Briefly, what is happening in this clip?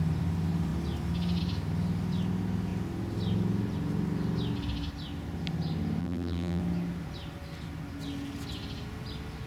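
A honeybee buzzing close by.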